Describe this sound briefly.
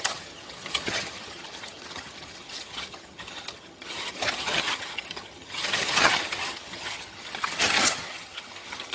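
Dry leaves and branches rustling and crunching in irregular bursts as a person pushes and steps through brush.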